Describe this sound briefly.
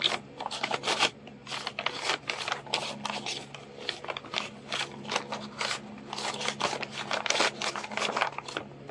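Paper sheets being handled, folded and creased, giving dense, irregular rustling and crackling, over a steady low hum.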